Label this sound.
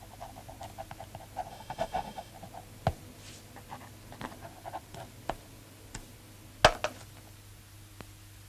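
scratching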